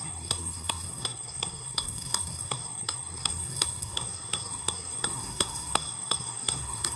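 Golf ball bouncing on the steel head of an 8-pound sledgehammer, a light sharp tick about three times a second in a steady, even rhythm.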